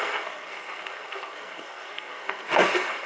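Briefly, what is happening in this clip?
Hailstorm heard through a security camera's microphone: a steady hiss of rain and hail.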